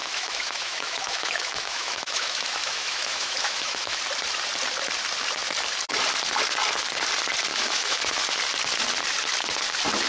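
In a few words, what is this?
stream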